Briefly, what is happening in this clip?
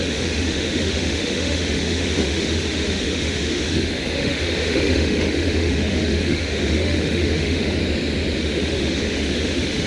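The Sea Ray's MerCruiser 7.4 L V8 inboard running at idle as a steady low rumble, under a constant rushing hiss.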